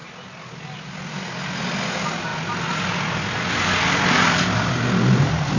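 A motor vehicle's engine running and growing steadily louder, loudest near the end.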